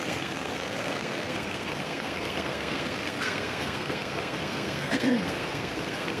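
Heavy rain falling, a steady hiss. About five seconds in there is one short pitched sound that falls in pitch.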